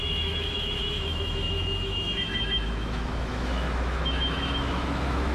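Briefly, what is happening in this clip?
Busy city street traffic: engines of cars and buses running in a steady rumble, with several car horns honking on and off.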